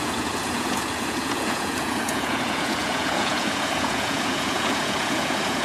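Water rushing steadily through a blasted breach in a beaver dam as the flooded pond behind it drains.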